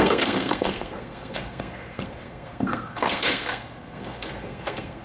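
Raw potato wedges being handled and set down on a parchment-lined cookie sheet: short bursts of rustling and tapping right at the start and again about three seconds in.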